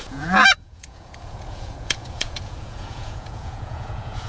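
A short goose honk sweeping sharply up in pitch right at the start, followed by a steady low rumble with two faint clicks about two seconds in.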